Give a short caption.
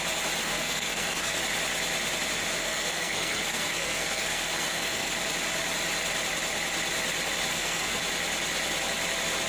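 Band sawmill running steadily while its vertical blade cuts through a teak beam: a continuous whirr of motor and blade.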